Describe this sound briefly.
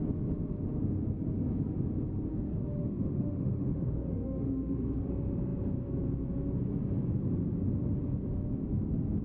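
Caterpillar D5K2 crawler dozer's four-cylinder diesel engine running steadily, its pitch wavering slightly.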